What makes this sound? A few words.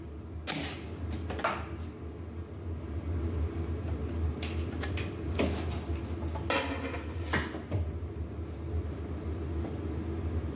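handling noise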